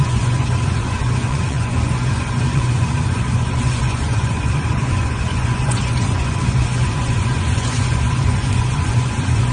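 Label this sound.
hum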